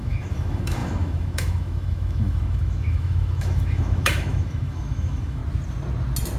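Metal ladle clinking against a stainless steel cooking pot about five times as soup is stirred and ladled, the loudest clink just past halfway, over a steady low rumble.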